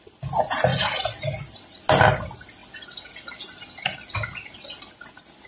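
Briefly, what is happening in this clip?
A little water added to hot fried masala and chicken in a metal pan hisses in several short bursts, with a metal spoon clinking and scraping against the pan as the curry is stirred.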